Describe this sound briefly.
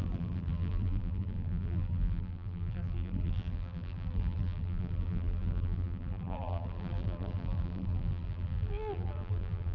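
Airflow buffeting the microphone of a camera carried in flight on a tandem paraglider: a loud, steady rumble of wind noise.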